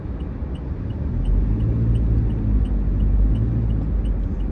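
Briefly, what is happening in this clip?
Road and engine rumble heard from inside a car cruising in highway traffic, swelling several times.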